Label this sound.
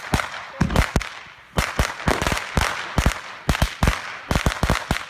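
firecracker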